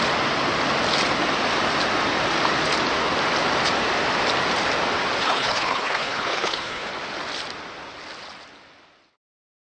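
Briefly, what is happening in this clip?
Sea surf washing onto a sandy beach, a steady rushing wash with small surges.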